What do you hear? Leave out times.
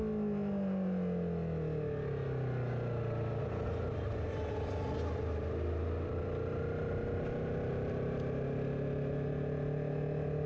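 Stock Yamaha R3's parallel-twin engine heard onboard as the bike slows.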